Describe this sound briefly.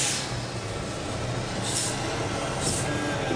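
Madill 120 grapple yarder running under load, heard from inside its cab: a steady, loud engine and machinery drone, with four short hisses as the control levers are worked.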